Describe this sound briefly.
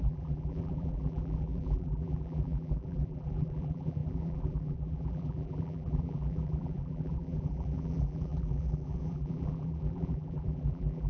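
A car driving at a steady speed: a continuous low rumble of tyre and engine noise, with no distinct events.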